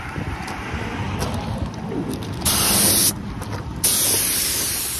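Compressed-air paint spray gun hissing in two blasts, a short one just before the middle and a longer one near the end, over wind rumbling on the microphone.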